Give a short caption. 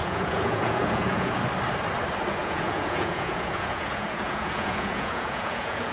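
Model train running: a 1970s Hornby Silver Seal tender-driven OO gauge locomotive, Evening Star, pulling coaches.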